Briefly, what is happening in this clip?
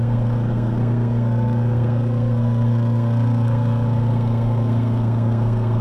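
Old V8 diesel truck engine heard from inside the cab while driving, running at a steady engine speed with a deep, even drone.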